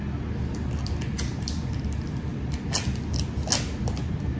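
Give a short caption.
Plastic bag crinkling as clay is worked out of it, in short scattered crackles over a low steady hum.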